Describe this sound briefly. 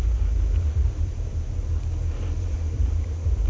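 Steady low rumble of wind buffeting the camera's microphone.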